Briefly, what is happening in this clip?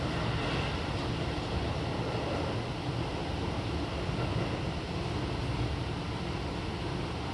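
Keio 7000 series commuter train running at speed, heard from inside the passenger car.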